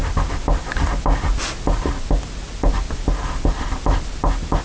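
A wax crayon scribbled back and forth on paper, making a faint, quick scratching at about five strokes a second as a colour swatch is laid down.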